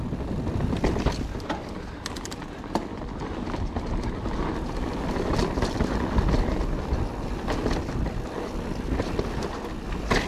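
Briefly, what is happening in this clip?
Calibre Triple B mountain bike ridden fast down a dirt trail: a steady rumble of tyres on dirt with the bike rattling over the bumps, and several sharp knocks.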